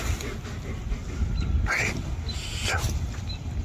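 German Shepherd dog giving short, sharp vocal calls, one at the start and another about three seconds in, over a steady low rumble, with a man's brief "Hey" to the dog between them.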